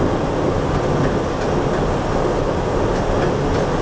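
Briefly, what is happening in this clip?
Running noise inside a SEPTA Silverliner V electric multiple-unit railcar as it travels along the line: a steady, even rumble of wheels on the rails heard from the cab.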